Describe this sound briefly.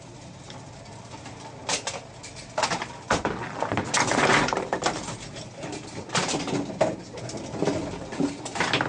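Bowling pinsetter running through its cycle: a steady motor hum under repeated clanks and knocks of the machinery and pins.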